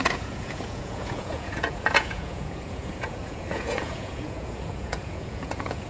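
Outdoor background noise: a steady low rumble with a few scattered soft clicks and knocks.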